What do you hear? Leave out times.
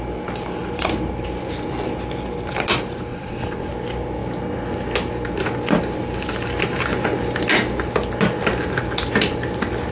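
Disposable exam gloves being pulled onto the hands: rubbery rustling with scattered sharp snaps.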